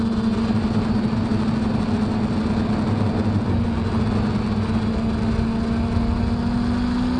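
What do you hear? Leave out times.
DJI F450 Flamewheel quadcopter's electric motors and propellers running in flight, recorded by the camera on the craft: a steady buzzing hum, with higher tones drifting up and down as the motor speeds change.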